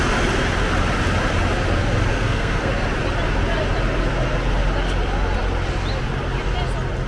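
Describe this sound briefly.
Steady traffic noise on a busy city street.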